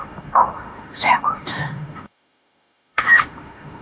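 Short, faint snatches of a person's voice, coming and going, with stretches of dead silence between them and one last brief burst near the end.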